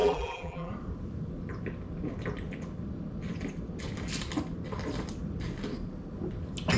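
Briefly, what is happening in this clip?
A man drinks beer.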